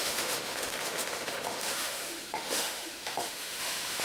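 Green beans sizzling faintly in chicken broth in an electric wok, stirred with a wooden spatula that knocks sharply against the wok twice in the second half.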